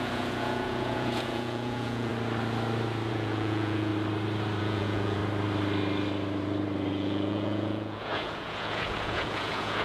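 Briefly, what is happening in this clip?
Mercruiser 3.0L four-cylinder sterndrive engine of a Bayliner 1950 Capri bowrider running at speed on the water, a steady drone.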